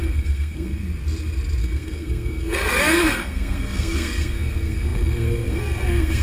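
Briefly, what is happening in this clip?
A group of motorcycles, sportbikes and dirt bikes, rolling along at low speed, engines running steadily over a low rumble.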